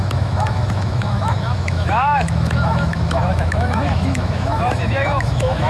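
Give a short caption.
Distant shouts and calls of soccer players across the field.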